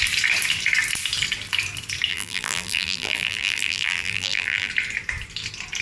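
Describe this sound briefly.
Ghee melting and sizzling in a hot nonstick wok, with a steady crackle of fine pops.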